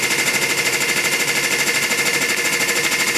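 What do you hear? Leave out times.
Hydraulic press pump running loudly and steadily with a fast, even pulse and a steady whine as the ram presses down.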